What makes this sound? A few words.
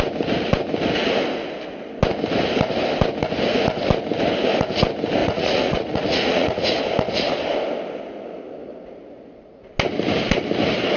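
rifle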